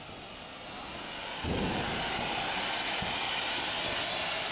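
Ground fountain firework (a Diwali "flower pot") hissing as it sprays sparks. It builds steadily at first, then surges louder about a second in and holds a strong, steady hiss.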